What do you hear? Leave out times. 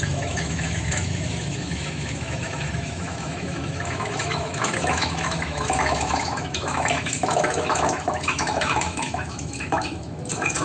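Cloudy rinse water being poured off washed poha (flattened rice) from a steel bowl into a pan, trickling and splashing unevenly.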